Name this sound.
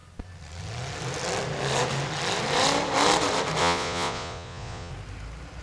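car engine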